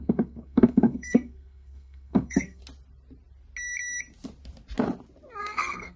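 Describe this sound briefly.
Multimeter continuity beeper giving three beeps.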